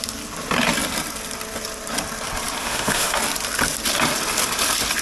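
Mammotion Luba AWD 5000 robot lawn mower running along brick edging, its cutting blade crunching through grass and dry debris, with irregular crackles over a faint steady motor hum.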